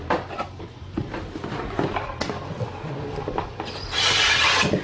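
Cardboard packaging being handled, with light taps and rubs. About four seconds in comes a loud scraping hiss lasting under a second: the brown inner box sliding out of the black cardboard outer sleeve of a power supply's retail box.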